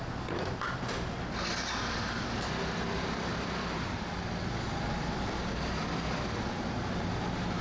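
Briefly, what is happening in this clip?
A steady low mechanical rumble with a constant hum, like a motor or engine running.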